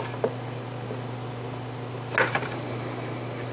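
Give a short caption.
Scattered small plastic clicks from handling a mini Bluetooth keyboard and pressing its keys and buttons.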